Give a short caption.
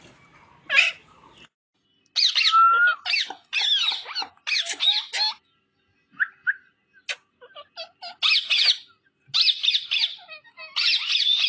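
Rose-ringed parakeets calling.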